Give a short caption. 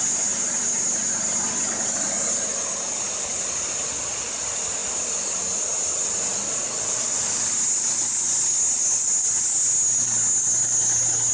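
Wood-Mizer LT15 bandsaw mill's Kohler Pro-15 petrol engine running under load as the band blade saws through a pine log, with a steady high-pitched whine from the blade.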